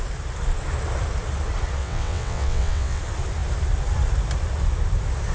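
Wind rumbling on the microphone over the steady wash of sea waves breaking against a rocky shore.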